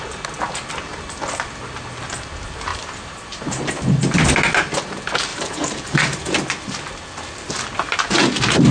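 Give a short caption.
Footsteps scuffing and crunching over debris on a littered floor.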